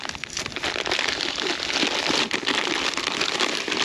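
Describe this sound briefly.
Dry feeder groundbait pouring out of its packet into a container: a continuous rustling patter of crumbs.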